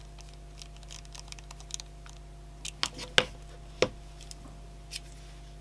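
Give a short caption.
Scattered sharp little clicks and light scraping from a Jakemy 8168 precision screwdriver and its aluminium bit case being handled. Soft scratches come first.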